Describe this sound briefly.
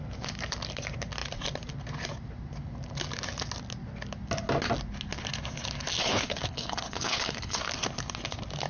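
Foil wrapper of a Prizm baseball card pack crinkling and tearing as it is ripped open by hand. It comes as a long run of sharp crackles.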